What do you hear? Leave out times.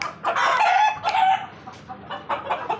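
Many chickens clucking and calling without a break, with louder calls here and there that include roosters crowing.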